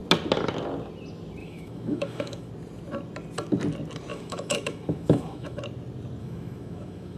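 Scattered light clicks and knocks of metal hydraulic fittings being handled and threaded by hand onto the port of a hydraulic top link cylinder, over a faint steady low hum.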